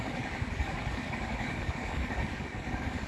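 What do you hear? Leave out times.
Train running at about 125 km/h, heard from on board.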